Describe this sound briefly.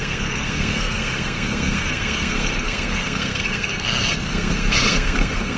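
Suzuki RM-Z450 single-cylinder four-stroke dirt bike engine running under way, its note rising and falling several times with throttle and gear changes, over wind rushing past the helmet camera.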